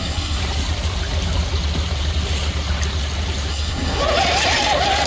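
Shallow creek water trickling over rocks. Near the end an RC rock crawler's electric motor whines up in pitch, holds and drops back as the truck is driven.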